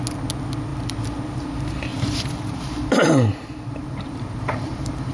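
A man clears his throat once, a short sound falling in pitch about two and a half seconds in, over a steady low hum and a few faint clicks.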